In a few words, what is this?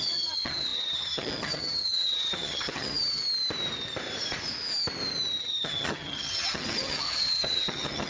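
fireworks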